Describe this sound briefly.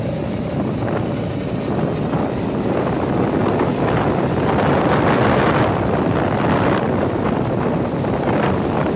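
Steady rushing wind on the microphone, with road noise from a vehicle moving at speed along a winding road.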